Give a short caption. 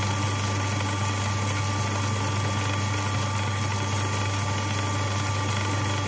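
Metal lathe running steadily with a low hum and several steady higher tones while a grooving tool cuts a groove into a small spinning metal workpiece.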